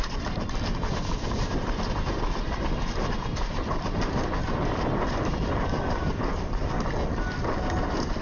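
Running footsteps and the jostling of a head-mounted action camera, a steady rapid clatter of thuds over a heavy low rumble on the microphone.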